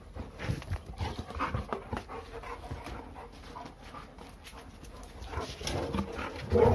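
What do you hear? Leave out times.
Young golden and Labrador retrievers play-wrestling: panting and scuffling.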